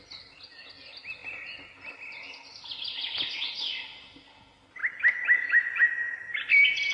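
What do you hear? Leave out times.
Songbirds singing.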